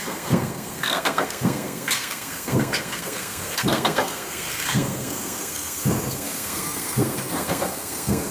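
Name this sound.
punch press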